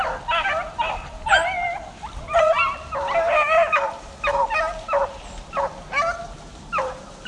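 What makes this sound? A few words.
hound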